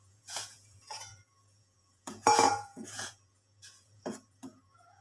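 Stainless steel bowl and pot clinking and knocking, about half a dozen times, as sardines are put by hand into a simmering pot of gravy. The loudest is a clink with a short ring about two and a half seconds in.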